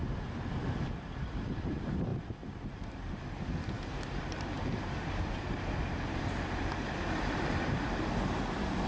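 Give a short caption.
Class 158 diesel multiple unit arriving at the platform.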